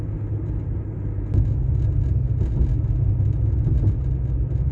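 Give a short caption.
Car's engine and road rumble heard from inside the cabin while driving through slow city traffic.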